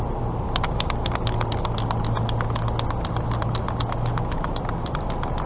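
Rapid, irregular clicking of the mixing ball rattling inside an aerosol can of Rubber Flexx spray sealant as the can is shaken, starting about a second in, over a steady low hum.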